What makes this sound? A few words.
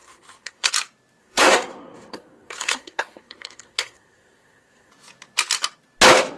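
pistol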